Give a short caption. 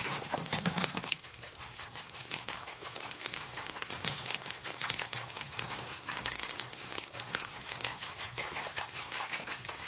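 Water running from a stone spring spout and pouring into an enamel pot.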